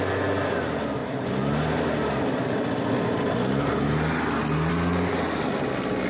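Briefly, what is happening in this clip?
Husqvarna 150BT backpack leaf blower's two-stroke engine running after a carburetor clean-out and new diaphragm gasket.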